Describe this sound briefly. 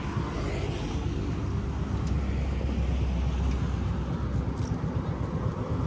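Urban street traffic.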